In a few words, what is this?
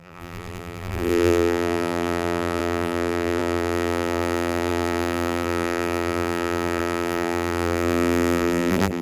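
log splitter engine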